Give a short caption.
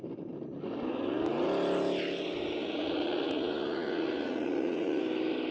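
Truck engine sound from the RC scale wrecker, revving up and down repeatedly as it drives over sand.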